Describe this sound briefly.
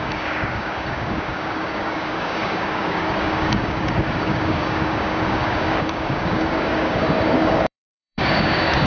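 Airliner jet engines at taxi power: a steady rumble.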